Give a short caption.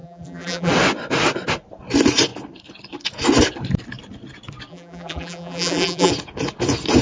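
Eating noodle soup: wet slurps and chewing noises coming in irregular bursts.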